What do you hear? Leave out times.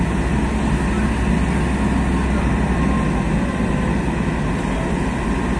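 Truck-mounted crane's diesel engine running steadily, a continuous low rumble, with people's voices mixed in.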